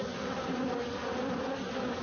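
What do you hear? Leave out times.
Many honeybees buzzing as they fly in and out of a hive entrance: a steady hum, with brief louder swells as single bees pass close by.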